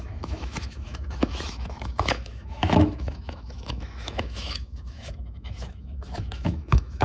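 Apple AirTag's paper-and-card box being opened and its inner card sleeves pulled out by hand: scattered rustles, scrapes and sharp clicks of paperboard. The loudest clicks come about two and a half seconds in and again near the end.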